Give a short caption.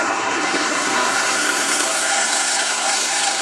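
Bowl gouge cutting into the face of a wooden bowl blank spinning on a wood lathe, hollowing out the inside of the bowl: a steady, rough scraping hiss over the lathe's steady tones.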